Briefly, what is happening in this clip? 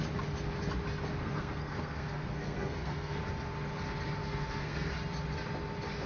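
Tail end of a CSX continuous-welded-rail train rolling past: its rail-handling cars, a boxcar and a bay window caboose running steadily on the track, with scattered wheel clicks.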